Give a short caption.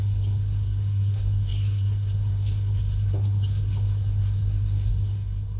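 Donuts frying in hot oil: a soft bubbling sizzle with scattered small crackling pops, over a steady low hum.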